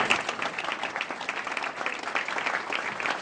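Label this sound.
applause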